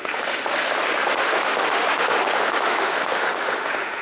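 Audience applauding: a patter of many hands clapping that starts just after the beginning and dies away near the end.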